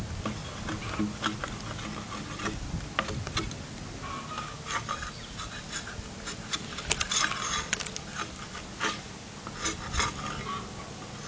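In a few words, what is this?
bark scraping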